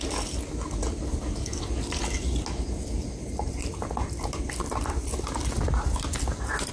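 A dog gnawing a hard pork bone held between its front paws, teeth crunching and cracking on the bone in irregular sharp clicks.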